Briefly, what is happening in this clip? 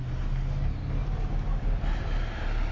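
A motor vehicle passing on the road.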